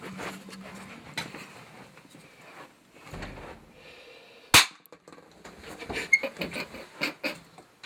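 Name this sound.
firecracker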